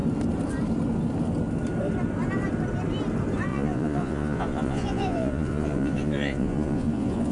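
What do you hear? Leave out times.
Steady engine, road and wind noise heard from inside a moving vehicle.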